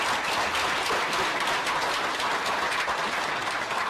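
Audience applauding loudly, a dense steady clapping that starts to fade near the end.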